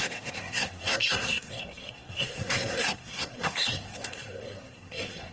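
Sharp cracks and clicks of a knife splitting a watermelon's rind, over a short rising-and-falling call repeated about twice a second.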